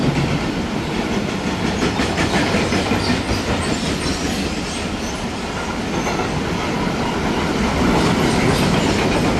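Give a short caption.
Freight train passing through at speed.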